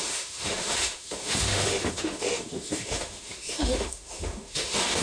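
Soft crunching and scattered clicks of someone chewing a crunchy chicken-flavoured snack crisp, with a couple of dull knocks about one and a half and four seconds in.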